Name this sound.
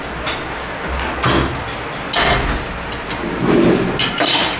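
dishes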